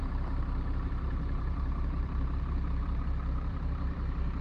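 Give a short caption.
Iveco Eurocargo 90E18 truck's diesel engine idling steadily.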